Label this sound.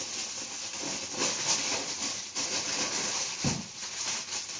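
plastic bag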